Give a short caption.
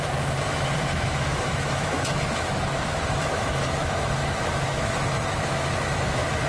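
John Deere 8245R tractor engine running steadily under load while towing a Grimme SE 150-60 twin-row potato harvester, with the harvester's driven webs and elevators running. It is a constant, even drone with a steady hum and no changes in pitch.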